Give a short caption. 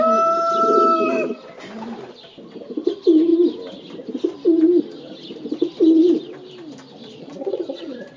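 Mixed aviary birdsong.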